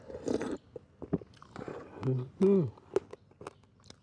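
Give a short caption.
Close-miked eating sounds: chewing and crunching of boiled whole frog, with many wet mouth clicks and smacks.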